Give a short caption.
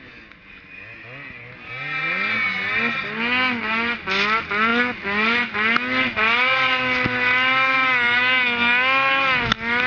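Snowmobile engine revving hard in deep powder.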